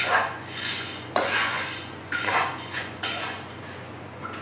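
Kitchen utensils knocking and scraping against bowls and a pot: about five short clatters, roughly one a second, each fading quickly.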